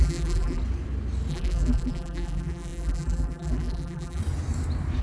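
A Kubey 269 knife blade shaving a eucalyptus stick to feather it, heard only as a few faint scrapes under a steady low rumble.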